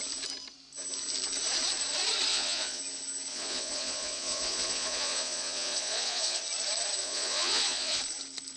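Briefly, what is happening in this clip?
A 1/8-scale Redcat brushless RC rock crawler driving over dry leaves and rocks: motor and drivetrain running with a thin, steady high whine over the rattle and crunch of the chassis and tyres.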